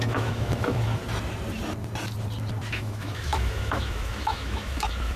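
Light scattered clicks and taps of gloved hands handling a glue cup and spreading stick, over a steady low hum that cuts off near the end.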